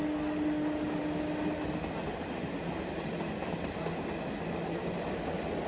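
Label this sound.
train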